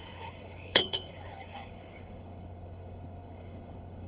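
Sharp, hard clacks of lacrosse gear close to the microphone: one right at the start and two quick ones about a second in, each ringing briefly, with faint voices of players in the distance.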